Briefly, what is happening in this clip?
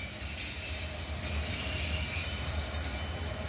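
CSX freight train of autorack cars rolling past at a grade crossing: a steady low rumble of wheels on rail, with wheel squeals coming and going.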